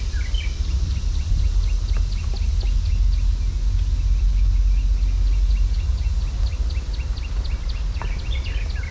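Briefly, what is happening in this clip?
Garden ambience under a steady low rumble.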